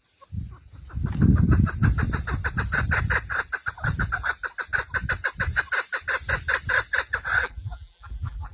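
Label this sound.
partridge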